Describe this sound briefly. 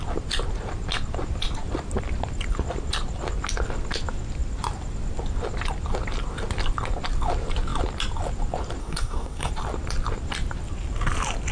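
Close-miked chewing and biting of a mouthful of rice and fish eaten by hand, with many sharp, irregular wet clicks and smacks.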